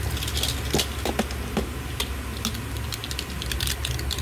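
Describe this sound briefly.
Light clicks and taps of small hard objects being handled at irregular intervals, over a steady low hum.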